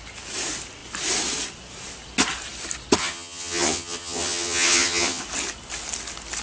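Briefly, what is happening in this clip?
Gloved hand squishing and kneading a cloth in thin wet cement slurry in a plastic tub, with irregular wet swishes and a few sharp clicks.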